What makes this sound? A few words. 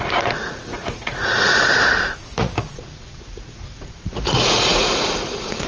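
knife on plastic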